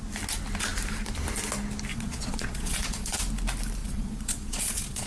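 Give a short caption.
Plastic shrink-wrap film on a CD case crinkling in irregular sharp crackles as it is picked at and peeled off by hand. The film is hard to pull off.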